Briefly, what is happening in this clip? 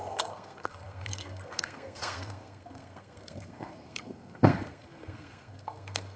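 Metal serving tongs working saucy spaghetti out of a baking dish and onto a paper plate: wet squishing of the pasta and light clinks.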